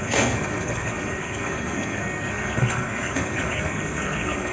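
Caged Japanese quail chirping softly in short, scattered calls, with one sharp click about a third of a second in.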